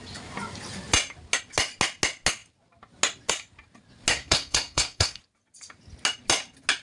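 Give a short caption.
Hammer blows on a steel punch working the rivets of a truck brake shoe while its lining is changed.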